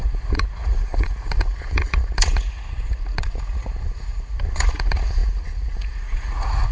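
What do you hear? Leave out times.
Ice hockey skate blades scraping and gliding on ice, with irregular sharp clicks of a hockey stick blade tapping a puck, over a steady low rumble.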